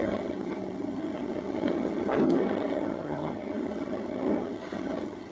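Steady background hiss with faint low voices, broken by one loud, short thump about two and a half seconds in.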